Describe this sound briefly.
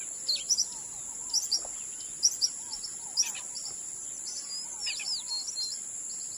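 Forest birds calling and chirping over a steady high drone of insects.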